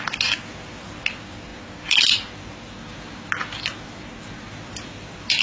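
Short plastic clicks and clatters in small clusters as a green-cheeked conure pecks at and shifts the lids of a plastic colour-matching toy, the loudest rattle a little after two seconds in.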